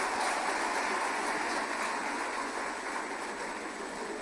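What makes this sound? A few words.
applause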